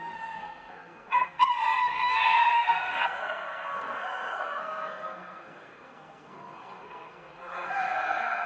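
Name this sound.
rooster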